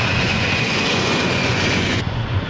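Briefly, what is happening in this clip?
Boeing 747-400ER's four turbofan engines at takeoff thrust.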